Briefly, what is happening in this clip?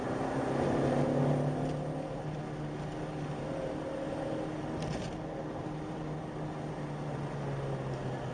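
Nissan R35 GT-R's twin-turbo V6 running through the cabin on a downhill run, its engine note holding steady between pitch steps up and down as speed and throttle change, over steady road noise.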